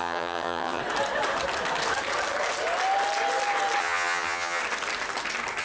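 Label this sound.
applause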